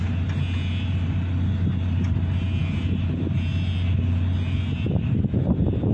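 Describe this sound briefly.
Steady low engine hum.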